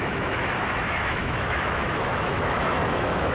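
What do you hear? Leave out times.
Airbus A330-300 jet airliner taking off: a loud, steady jet engine roar with a whine that drifts slowly down in pitch.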